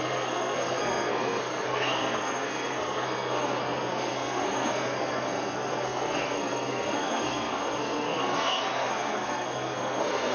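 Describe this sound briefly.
Five-axis CNC machining center's spindle milling a model car body: a steady cutting and running noise over a constant low hum.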